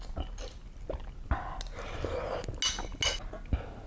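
A person chewing a mouthful of food close to the microphone, with two sharp clinks of a metal spoon against a ceramic plate, half a second apart, a little past halfway.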